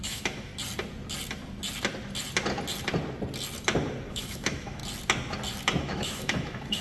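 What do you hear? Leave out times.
Ratcheting wrench clicking on a mower deck spindle pulley nut.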